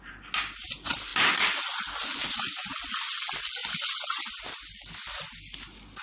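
Plastic bubble wrap crinkling and crackling as a flashlight is slid out of its bubble-wrap sleeve, starting about half a second in with a sharp crackle soon after, then a steady rustle that fades near the end.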